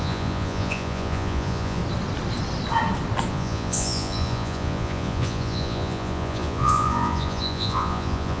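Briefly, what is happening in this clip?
Wet city street ambience: a steady low rumble.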